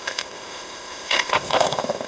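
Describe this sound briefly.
Plastic case of a black dye ink pad being handled and pried open: scattered clicks and short rattles.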